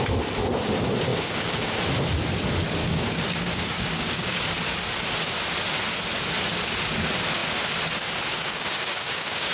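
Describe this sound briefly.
Heavy wind-driven rain from a thunderstorm pouring down on a lake, a steady loud hiss.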